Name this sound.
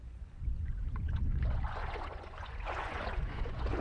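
water splashing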